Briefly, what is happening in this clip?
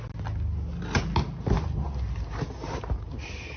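A large cardboard carton being cut open with a utility knife and unpacked: scraping and slitting of tape and cardboard.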